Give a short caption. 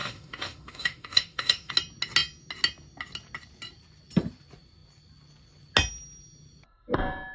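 Hand hammer striking hot axe steel on an anvil.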